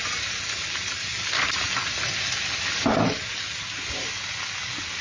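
Mussels in their shells, with onion and spring onion, sizzling in a frying pan on the heat. A steady hiss, with the shells knocking in the pan twice, loudest about three seconds in.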